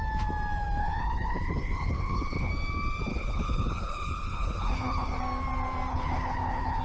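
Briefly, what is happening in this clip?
Fire engine's Federal Q2B mechanical siren heard from inside the cab. It coasts down slowly in pitch, winds back up to a high held wail, and repeats this rise and fall several times. Under it runs the steady low drone of the truck's diesel engine and road noise.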